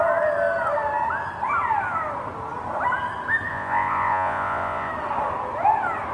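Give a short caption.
A group of coyotes howling together, several voices overlapping, each call sliding up and down in pitch.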